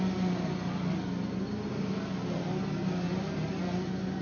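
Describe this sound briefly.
Small engines running: a steady low drone with higher tones that rise and fall like engines being revved.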